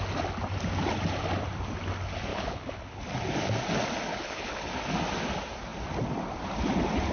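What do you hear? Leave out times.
Outdoor wind noise with a low rumble on the microphone, and a few faint clicks.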